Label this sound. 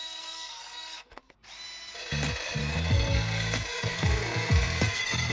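power tool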